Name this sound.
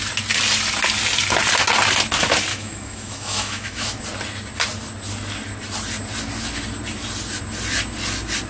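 dried leaves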